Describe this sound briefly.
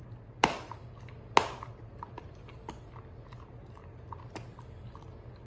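A wolfdog biting and crunching hard, dry stick-shaped dog treats. Six sharp cracks.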